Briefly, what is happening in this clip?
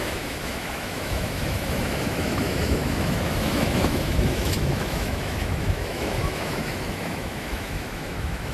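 Sea waves surging and washing against a rocky shore, with wind rumbling on the microphone.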